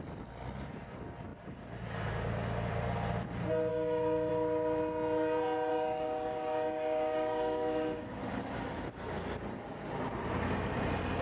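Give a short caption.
Semi-truck multi-tone air horns sounding two long chords.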